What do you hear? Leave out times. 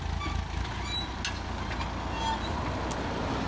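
A motor vehicle's or machine's engine running.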